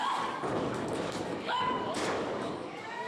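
Wrestling-ring impacts, bodies and feet thudding on the ring canvas, with one sharp thud a little under two seconds in. Short shouted voices sound over the impacts.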